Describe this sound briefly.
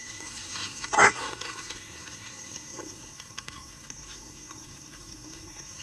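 Paca cries, resonated by the hollow chamber in its skull.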